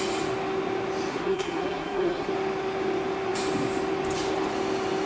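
Haas CNC lathe running its program with the spindle turning but the tool not yet cutting: a steady machine hum, with a few brief hisses.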